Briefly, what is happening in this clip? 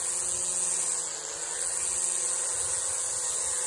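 String trimmer running with its line spinning and cutting grass and weeds: a steady motor whine that wavers a little in pitch as it cuts.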